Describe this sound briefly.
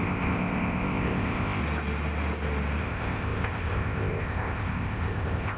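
Mitsubishi excavator's diesel engine running steadily under load as the boom and bucket dig mud from a ditch.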